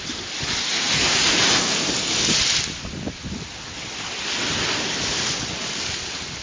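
Small sea waves breaking and washing over dark boulders on a rocky shore. The surf hiss swells twice, about half a second in and again about four and a half seconds in, over a gusty rumble of wind on the microphone.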